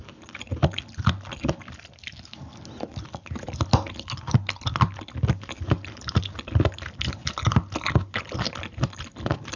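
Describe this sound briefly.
Close-miked chewing of raw abalone slices: a steady run of wet, crunchy mouth sounds with short clicks, broken by two brief lulls.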